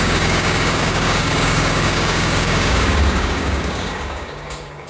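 Tractor engine running steadily, then shut off about three seconds in and dying away over the next two seconds.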